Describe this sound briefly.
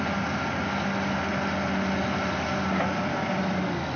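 Heavy diesel engines of a Caterpillar D6H LGP crawler bulldozer and a tracked excavator working under load, a steady loud drone.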